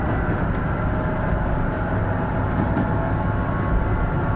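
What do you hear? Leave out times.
Ise Railway diesel railcar running along the line, heard from inside the car.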